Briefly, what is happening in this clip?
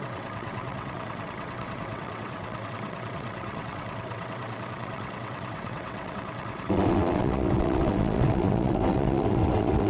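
Twin Mercury OptiMax two-stroke outboard engines idling steadily.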